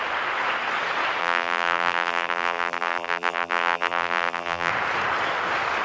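Audience applauding, with dense, steady clapping.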